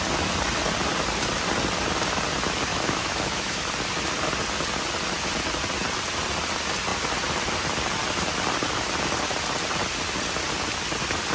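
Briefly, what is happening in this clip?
Heavy rain falling steadily on a flooded, muddy trail and the leaves around it: an even, unbroken hiss of drops hitting standing water.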